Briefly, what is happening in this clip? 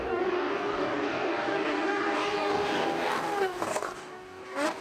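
Porsche Cayman GT4 flat-six engines running hard as the cars lap past one after another.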